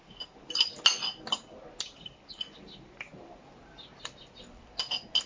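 A metal fork clinking and scraping against a plate while food is scooped up: a cluster of sharp clinks about half a second in, single taps between, and another cluster near the end.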